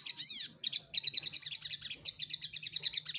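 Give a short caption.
Sunbird (sogok ontong) calling.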